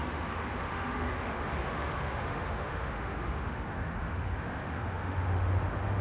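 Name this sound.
road traffic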